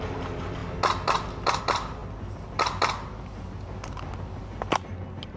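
Sharp cracks of airsoft gunfire in an exchange of fire, mostly in pairs about a quarter second apart, three pairs in all, then one louder single crack near the end, over a steady low hum.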